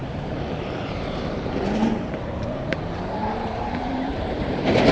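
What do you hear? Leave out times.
Road traffic passing: vehicle engines accelerating one after another, their pitch rising several times over a steady traffic noise, with one brief louder rush late on.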